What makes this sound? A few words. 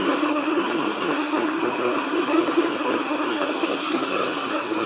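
combine harvester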